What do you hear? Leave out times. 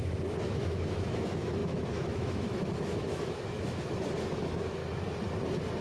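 Amtrak Pacific Surfliner passenger train passing.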